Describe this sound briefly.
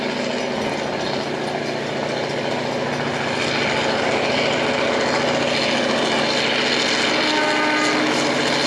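DA-class diesel-electric locomotive DA 1431 hauling a train up a grade, its EMD two-stroke diesel running steadily under load. Passenger carriages roll past with their wheels clicking over the rail joints.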